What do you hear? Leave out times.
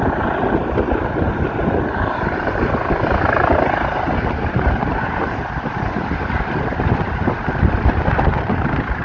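Wind buffeting the microphone in irregular gusts.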